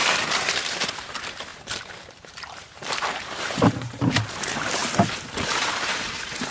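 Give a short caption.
Hands sloshing and splashing in shallow muddy water and pulling through grass and lotus leaves, in irregular bursts of splashing and rustling.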